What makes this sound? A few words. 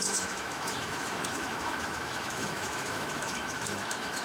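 hummingbird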